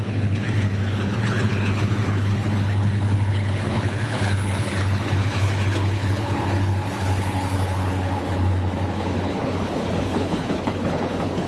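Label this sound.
freight train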